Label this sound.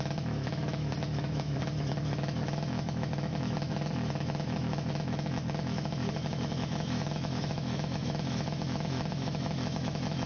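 motorcycle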